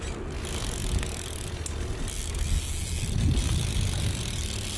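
BMX bike's rear hub freewheel ticking steadily as the bike coasts, with a sharp click right at the start.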